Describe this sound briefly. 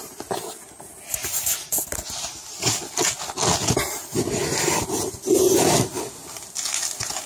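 Fabric rustling and scraping against a cardboard box in irregular bursts as the blanket over the box is lifted and handled.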